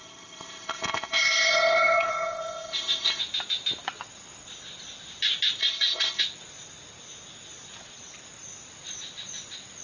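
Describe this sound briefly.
Steady high-pitched drone of crickets and other insects.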